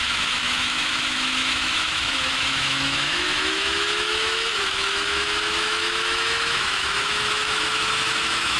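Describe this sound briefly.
A car's steady, loud rush of wind and road noise at high speed on a highway.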